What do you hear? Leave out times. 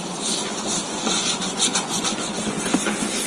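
Silicone pastry brush greasing the inside of a bowl: soft, repeated brushing and scraping strokes against the bowl's wall.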